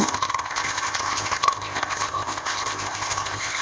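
Wire whisk beating egg and sugar in a steel bowl: a fast, continuous clatter and scrape of metal on metal.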